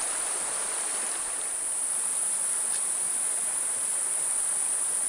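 Shallow rocky creek flowing and babbling steadily, under a constant high-pitched insect buzz.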